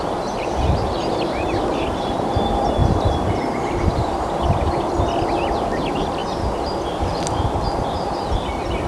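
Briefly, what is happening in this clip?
Small birds chirping and singing, with low gusts of wind buffeting the microphone and a faint steady hum coming and going beneath.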